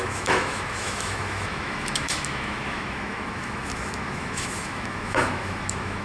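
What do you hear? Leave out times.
Kitchen knife knocking on a wooden cutting board as it cuts through a plastic tube of egg tofu and slices the soft tofu into rounds: a few separate sharp knocks.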